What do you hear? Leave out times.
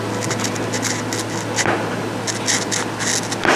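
Felt-tip marker rubbing in short scratchy strokes on a nylon-stocking-covered ball, with three sharp clicks spaced through it.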